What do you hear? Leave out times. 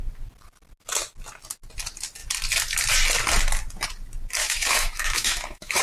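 Foil trading-card packs being torn open and crinkled, with the cards handled and sorted.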